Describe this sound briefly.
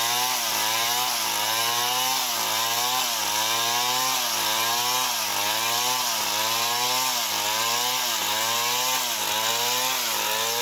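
Stihl chainsaw ripping lengthwise through a palm trunk, its engine pitch rising and falling over and over in a steady rhythm as it loads up in the cut.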